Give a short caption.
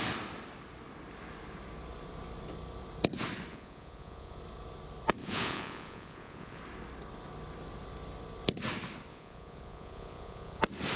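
Mad Ox 'Big Jon' 500-gram six-shot firework cake firing.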